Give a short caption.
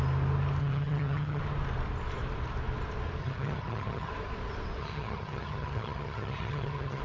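Wind on the microphone and tyre noise of a bicycle on the move.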